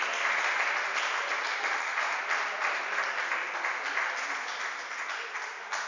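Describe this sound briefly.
A small audience applauding after the match's final rally.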